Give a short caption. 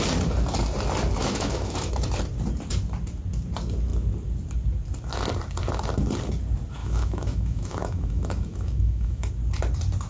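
Paper table cover crinkling and rustling under the patient's head while a wound is stitched, with scattered small clicks.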